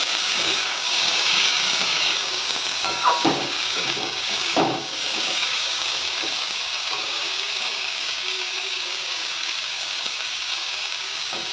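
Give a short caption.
Chopped onion, tomato, capsicum and green chili sizzling in oil in a metal kadai, a steady frying hiss. A spatula scrapes and knocks against the pan a few times.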